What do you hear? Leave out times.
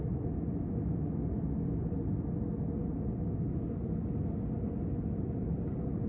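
Steady, loud jet airliner cabin noise in flight: engine and rushing-air noise, mostly low-pitched, with no change.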